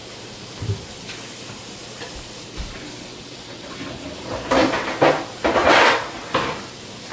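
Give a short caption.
Kitchen dishes and utensils clinking and clattering in a few separate bursts.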